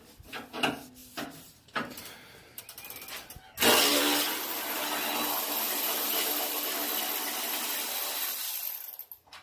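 Light metal clicks and knocks as a socket is fitted to a fender bolt, then an air ratchet runs steadily for about five seconds, spinning the bolt out, and stops.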